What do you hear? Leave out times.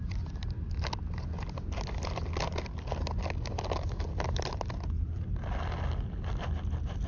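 Hand coffee grinder and its pouch being handled, with clicks, scraping and rustling as the grinder is unpacked and the coffee bag is worked, over a steady low rumble.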